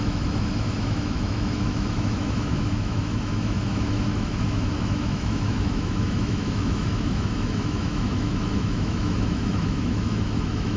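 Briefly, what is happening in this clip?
Steady low rumble and hum heard inside the cabin of a Boeing 767-300 on the ground with its jet engines idling, a few faint steady tones over it.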